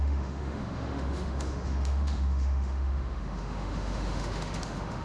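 Road traffic, with a heavy vehicle's low engine drone that drops away a little over two and a half seconds in; faint light clicks over it.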